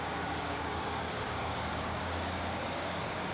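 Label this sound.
train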